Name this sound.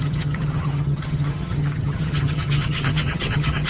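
rubbing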